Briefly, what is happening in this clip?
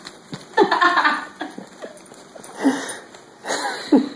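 People laughing in short, breathy bursts, several of them falling in pitch.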